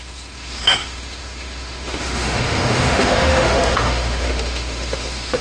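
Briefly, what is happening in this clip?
Pot of silver pomfret braising broth boiling hard, a steady bubbling and sizzling with small crackles throughout.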